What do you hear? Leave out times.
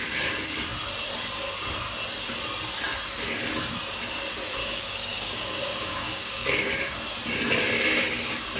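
Electric hand mixer running steadily, its beaters whisking eggs and sugar in a plastic bowl, with the grainy swish of sugar not yet dissolved.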